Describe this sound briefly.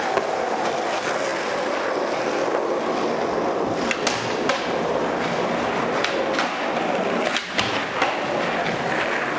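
Skateboard wheels rolling steadily over a rough concrete-and-asphalt car-park floor. Several sharp wooden clacks of the board against the ground break through the rolling.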